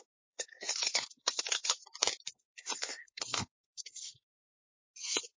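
Pokémon trading cards and their packaging being handled: a quick run of short crinkling clicks and rustles, then one more near the end.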